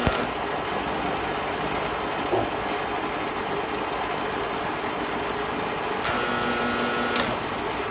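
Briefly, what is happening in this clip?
Miller Thunderbolt AC stick welder (buzz box) humming steadily.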